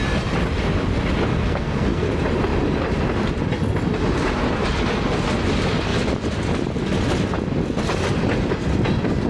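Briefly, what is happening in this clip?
Freight cars rolling past at close range, steel wheels clicking over the rail joints in a steady clickety-clack over a continuous rumble.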